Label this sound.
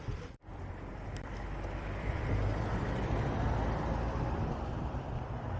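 car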